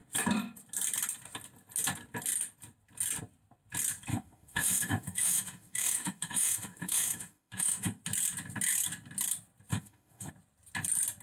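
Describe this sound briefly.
Ratchet wrench clicking in short repeated runs as its handle is swung back and forth on the centre nut of a brake disc and hub.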